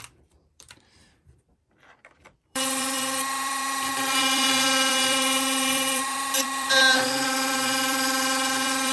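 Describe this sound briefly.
Handheld rotary tool running at a steady high speed, its small bit enlarging a hole in a hedge cutter's plastic housing.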